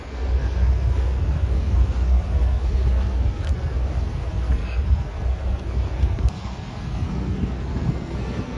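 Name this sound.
wind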